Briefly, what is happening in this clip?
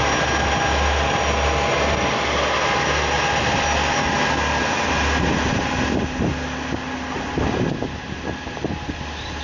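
KiHa 47 diesel railcar's engines working under load as the two-car train pulls away and accelerates past, a whine climbing slowly in pitch as it gathers speed.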